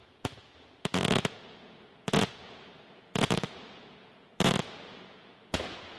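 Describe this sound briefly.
Daytime fireworks shells bursting overhead: an irregular series of about twenty loud, sharp bangs, some in quick pairs or clusters, each trailed by a fading echo.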